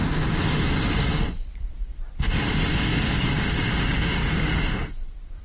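Hot air balloon's propane burner firing in two blasts: one cuts off about a second in, and the next starts sharply about two seconds in and runs for nearly three seconds.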